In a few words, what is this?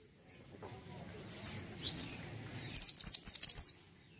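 minivet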